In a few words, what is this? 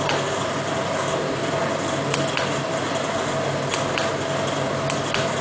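clicks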